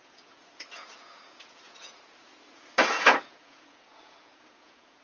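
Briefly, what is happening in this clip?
Pliers cutting strands of chicken wire.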